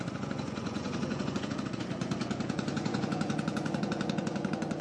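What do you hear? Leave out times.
Motor scooter engine running with a rapid, even putter, rising in pitch as it pulls away.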